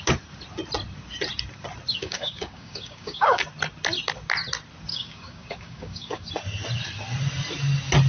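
A rubber ball knocking against a plastic toddler basketball hoop and backboard: a string of short knocks and clicks, loudest at the start and about eight seconds in. A brief squeaky call sounds about three and a half seconds in.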